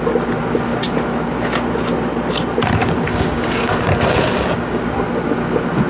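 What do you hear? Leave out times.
Close-up eating sounds: fingers handling food.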